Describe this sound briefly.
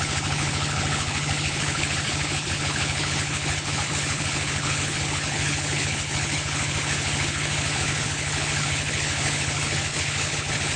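Large vertical sawmill bandsaw running steadily while its blade rips lengthwise through a log.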